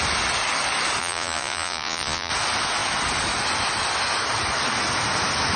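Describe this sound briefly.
Fountain water jets spraying and splashing down into a basin: a steady, even rushing hiss of falling water.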